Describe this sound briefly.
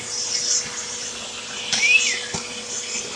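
Hoover vacuum cleaner running with a wand attachment, sucking up bird litter from a cage floor.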